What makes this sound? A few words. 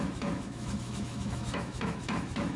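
power hammer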